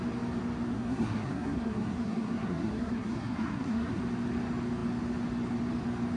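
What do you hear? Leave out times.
Steady room hum from running household machinery: one constant low drone over a soft, even hiss.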